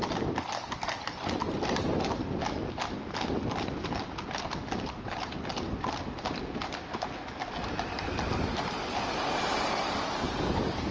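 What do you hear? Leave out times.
Shod hooves of carriage horses drawing a landau, clip-clopping on the road in a quick, steady patter of many overlapping strikes.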